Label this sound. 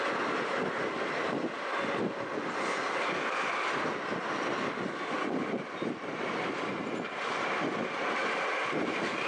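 freight train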